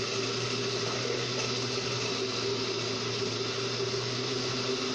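Countertop blender motor running steadily, grinding raw cassava pieces into a liquid cake batter. The motor is labouring a little under the thick mix.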